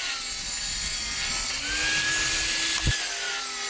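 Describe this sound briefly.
Table saw running and ripping large wooden sheets. Its whine sags in pitch each time the blade bites into the board and climbs back up as it frees, over and over through a steady cutting hiss.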